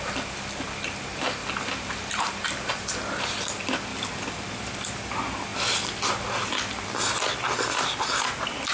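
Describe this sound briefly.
Close-miked chewing and biting through mouthfuls of spicy seafood papaya salad.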